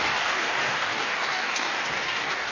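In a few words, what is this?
audience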